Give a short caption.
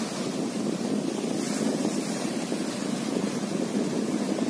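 Small sea waves breaking and washing up a sandy beach, a steady rush of surf with wind buffeting the microphone.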